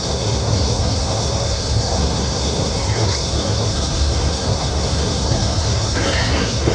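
Diesel locomotive running at low revs as it backs slowly up to a passenger carriage, with a steady low engine rumble. Near the end come a few sharp metallic clanks and short squeals as it closes up to the carriage for coupling.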